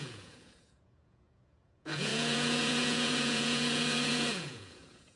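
Ninja personal blender running its Auto-iQ smoothie program, pulsing a cup of fruit: the motor cuts off just after the start and winds down, pauses about a second, then runs again for about two and a half seconds before winding down once more.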